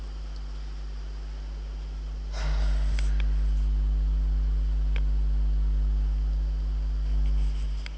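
Steady low electrical hum. About two and a half seconds in, a louder low rumble swells in with a short rustle, lasts about five seconds and drops away, and a few sharp clicks sound over it.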